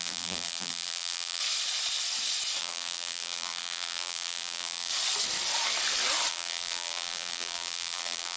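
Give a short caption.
Crab pieces with garlic, chili and light soy sauce sizzling in hot oil in an electric pan, with a steady high hiss.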